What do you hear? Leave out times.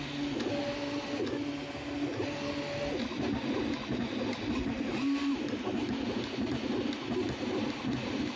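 Original Prusa Mini 3D printer printing, its stepper motors whining in stepped tones as the print head moves.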